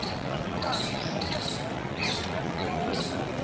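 Outdoor wildlife ambience: short high chirps repeating irregularly, about every half second, over a steady background hiss.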